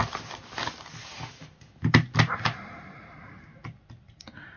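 Paper rustling as a hand slides over and smooths a printed sheet, with a few sharper crinkles about two seconds in and scattered light ticks that die away.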